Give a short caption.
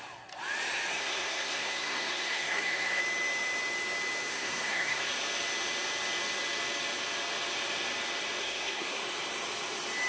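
Handheld hair dryer switched on and running, blowing across wet acrylic pour paint.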